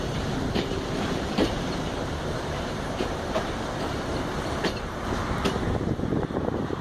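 Passenger train rolling along the track, heard from an open carriage window: a steady rumble of wheels on rail, broken by irregular sharp clicks and knocks from the wheels and carriages.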